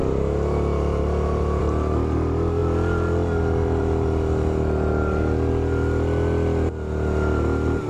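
Yamaha Grizzly 700 ATV's single-cylinder engine running steadily under load up a steep climb in four-wheel drive, its pitch drifting slightly, with an abrupt brief change about six and a half seconds in. The load is on the CVT belt, which the rider fears may snap.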